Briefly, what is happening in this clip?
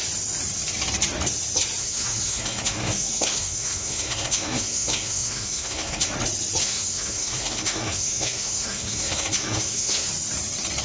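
NeoDen K1830 eight-head pick-and-place machine running a placement cycle.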